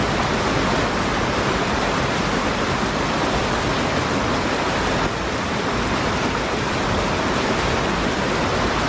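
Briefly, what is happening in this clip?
Steady rush of river water spilling below a dam and pouring through boulders as whitewater, loud and unbroken.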